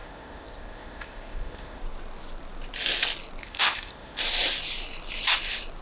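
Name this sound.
bag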